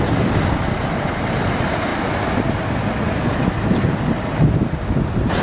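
Outdoor city ambience: a steady wash of road traffic with wind buffeting the microphone. The sound changes abruptly about five seconds in, where one recording is cut to the next.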